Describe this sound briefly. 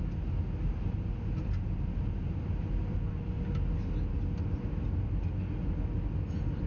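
Airliner cabin noise in flight: jet engines and rushing air make a steady, loud low rumble with a faint steady hum on top. A few small, faint clicks come through it.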